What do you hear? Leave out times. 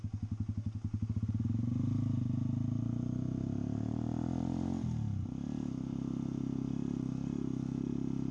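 Motorcycle engine running under way.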